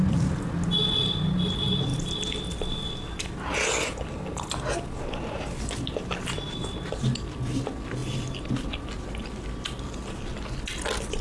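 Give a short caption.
A person eating close to the microphone: chewing and crunching food, with a handful of louder, sharp crunches or clicks spread through.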